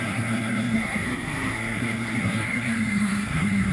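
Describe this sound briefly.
Triumph Daytona 675R's three-cylinder engine at full race pace: the engine note climbs as the bike accelerates through the gears and drops away under braking and downshifts, over and over.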